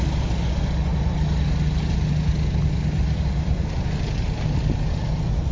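A large building fire burning with a steady low roar and hiss.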